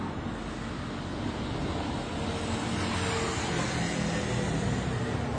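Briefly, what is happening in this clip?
Steady low rumble of distant road traffic, with no single event standing out.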